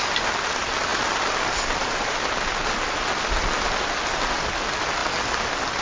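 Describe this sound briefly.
Steady heavy rain, an even continuous hiss.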